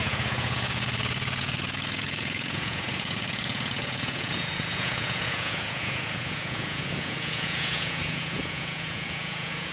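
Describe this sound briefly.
Road noise from riding a motorcycle across a road overbridge.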